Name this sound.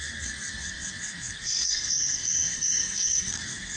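prinia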